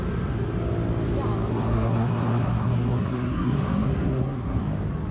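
A motor vehicle engine runs with a steady, even hum close by, swelling for about four seconds from half a second in and then fading, amid street traffic noise.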